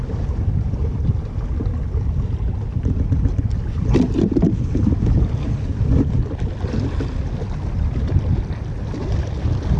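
Wind buffeting the microphone with a steady low rumble, broken by a short cluster of clicks and knocks about four seconds in.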